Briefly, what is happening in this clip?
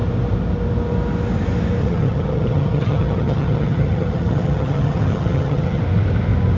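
Airbus A320 full flight simulator running.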